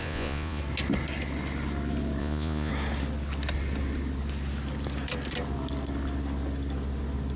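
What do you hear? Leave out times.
Metal fishing pliers and tackle clicking and jingling in the hands.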